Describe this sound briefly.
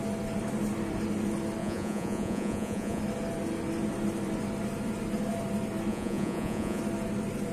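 Farm tractor's engine running steadily under load while it pulls a small square baler through the straw, heard from inside the cab.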